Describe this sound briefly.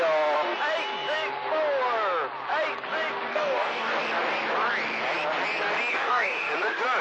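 CB radio receiving several AM stations keyed up at once: overlapping, garbled voices talking over each other, with steady heterodyne tones where the carriers beat together.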